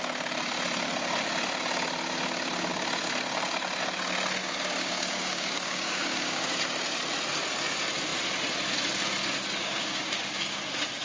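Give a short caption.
Komptech wood chipper and its tractor running under load, chipping brush and branches: a steady engine note under a dense noise of wood being shredded.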